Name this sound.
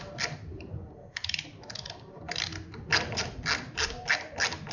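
ratcheting screwdriver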